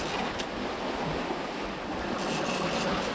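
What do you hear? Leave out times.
Water rushing and splashing along the hull of a sailing catamaran under way, with wind buffeting the microphone: a steady wash of noise.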